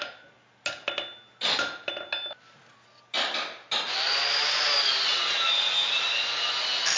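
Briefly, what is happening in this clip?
Hand-hammer blows on a chisel held against glowing steel on an anvil.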